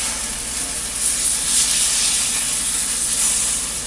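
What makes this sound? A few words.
frying food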